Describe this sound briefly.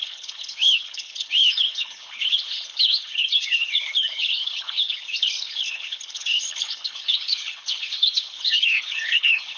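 A chorus of many birds chirping and whistling at once.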